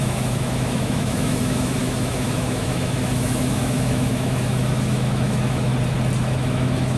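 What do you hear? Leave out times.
Semi-tractor's diesel engine running low and steady as the truck is driven slowly through a truck wash.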